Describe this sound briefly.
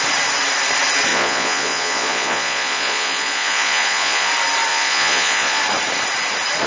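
Jet aircraft engine noise on an aircraft carrier's flight deck.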